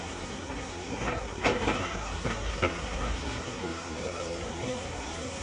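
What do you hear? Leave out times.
Heavy diesel earthmoving machinery working: a large crawler excavator's engine and hydraulics running with a steady low drone, with a few sharp knocks.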